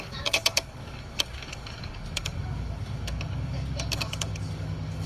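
A city bus's diesel engine running low and steady, with irregular bursts of sharp clicking and rattling over it.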